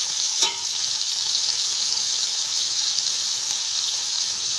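Chicken pieces frying in oil in a pan on medium heat: a steady, high sizzle, with one sharp tap about half a second in.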